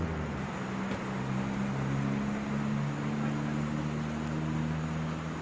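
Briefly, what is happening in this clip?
A vehicle engine idling, a steady low hum with several pitched tones.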